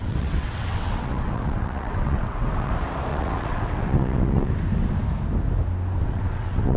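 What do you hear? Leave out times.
Strong wind buffeting the microphone: a loud, gusty low rumble under a steady hiss.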